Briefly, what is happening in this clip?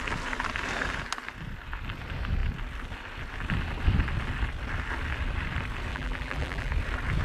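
Mountain bike tyres rolling over a gravel-and-dirt singletrack, a steady gritty hiss with scattered rattles and clicks from the bike.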